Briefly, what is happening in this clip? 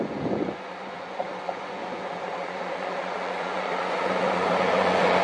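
Northern Class 158 diesel multiple unit approaching and running past, its diesel engine hum and rail noise building steadily to a loud peak.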